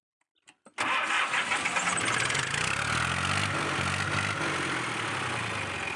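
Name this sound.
tractor engine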